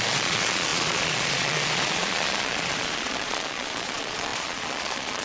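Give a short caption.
Heavy rain falling steadily, an even hiss.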